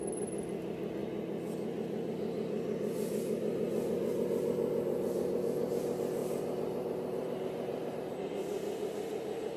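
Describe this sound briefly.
Radio-controlled model vehicle running with a steady, pulsing engine-like sound.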